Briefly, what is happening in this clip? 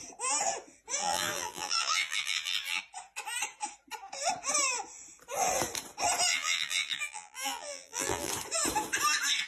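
Baby laughing hard: belly laughs in repeated bouts separated by short pauses.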